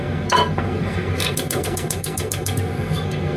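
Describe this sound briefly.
Kitchen clicking: one loud sharp click.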